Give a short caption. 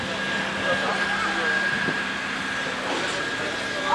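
Outdoor background: faint distant voices over a steady hiss, with a thin, steady high whine running through it.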